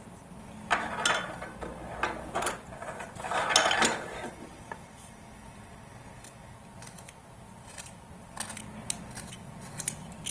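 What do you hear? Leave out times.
Carving knife slicing chips from a hand-held block of wood: scattered short, crisp cuts and clicks.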